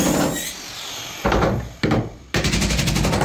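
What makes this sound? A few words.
power tool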